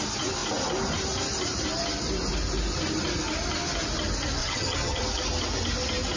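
Pressure cooker on a gas burner hissing steam steadily as it cooks the mutton. A single sharp click comes near the end.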